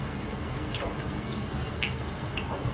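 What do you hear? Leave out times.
Panko-breaded chicken thigh pieces deep-frying in oil in a wok: a steady sizzle with irregular crackles and pops, over a steady low rumble.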